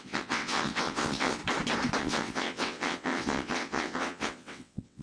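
Applause: several people clapping hands for about four and a half seconds, dying away about four and a half seconds in.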